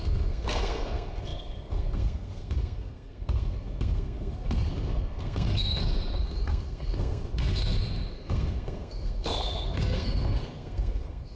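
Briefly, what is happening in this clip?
A basketball bouncing on a sports hall floor, many irregular thuds, with short high squeaks of sneakers on the court several times, all echoing in the large hall.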